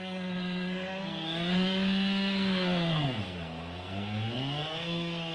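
Two-stroke chainsaw running hard, as used to slab a log. Its pitch sags sharply a little past the middle, to about half, then climbs back up.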